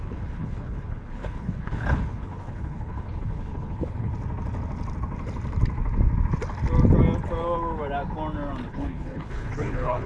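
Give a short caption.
Wind buffeting the microphone in irregular low gusts, with water lapping at the hull of a small fishing skiff.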